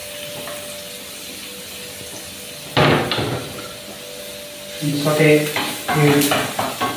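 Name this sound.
frying food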